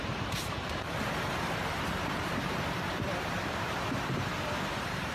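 Steady wash of surf breaking on a sandy beach, an even rushing noise.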